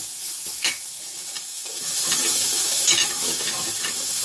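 Meat pieces sizzling as they fry in oil in a stainless steel pot, stirred with a metal spoon that clinks against the pot about a second in and again about three seconds in.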